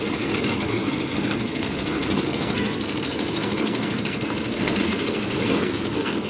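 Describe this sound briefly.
Concrete mixer running steadily: its engine chugs while the turning drum churns wet concrete and gravel.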